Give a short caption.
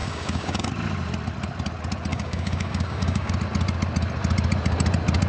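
2003 Harley-Davidson Sportster 883 Hugger's 883cc carbureted V-twin idling through aftermarket slip-on mufflers.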